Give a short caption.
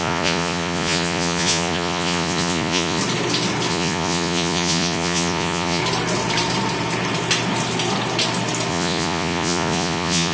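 Steady rush of flowing, splashing water over a constant low hum of pumping machinery.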